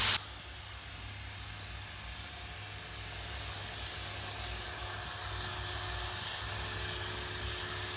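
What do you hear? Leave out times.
Hot-water pressure washer cleaning paving: the machine runs with a steady low hum under the hiss of the water jet on the slabs.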